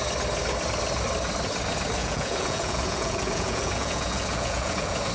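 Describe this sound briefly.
Inline-six engine of a 1958 Ford truck idling with a fast, even valve-train clatter, the clackety of one valve whose lash was way out of adjustment.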